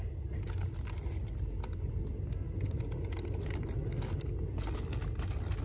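Steady low rumble of a moving vehicle heard from inside, with frequent sharp clicks and rattles from about half a second in.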